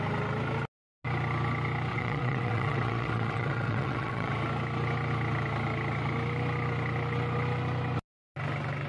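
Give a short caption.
Swaraj 735 FE tractor's three-cylinder diesel engine running steadily under load while pulling a reversible plough through the soil.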